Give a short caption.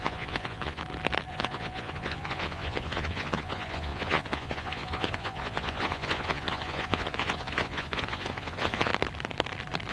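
Steady rain: a constant hiss crowded with many small, sharp drop ticks, unbroken and even in level.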